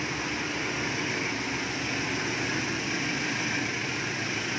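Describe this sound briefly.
A freight train of fuel tank wagons pulling out and rolling past on the rails, making a steady, loud rumble.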